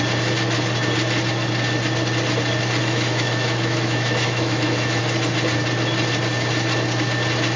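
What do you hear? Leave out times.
Metal lathe running steadily with its chuck spinning a piston in a holder: an even motor and gear hum with a steady high whine on top.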